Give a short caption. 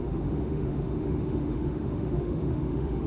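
Steady low cabin rumble of an Airbus A321-231 airliner in flight, engine and airflow noise heard from inside the passenger cabin.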